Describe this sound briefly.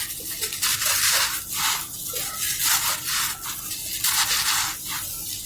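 Hands digging into dry, gravelly dirt and crushing clumps of it, with gritty crunching and loose grains falling, in quick irregular strokes.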